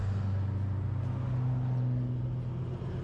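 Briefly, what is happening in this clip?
Pickup truck engine running while driving: a steady low drone that shifts in pitch a few times.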